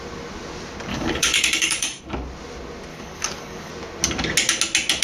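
Ratcheting pipe threader clicking as its handle is swung to cut threads on a pipe: two runs of rapid pawl clicks, one about one and a half seconds in and another near the end.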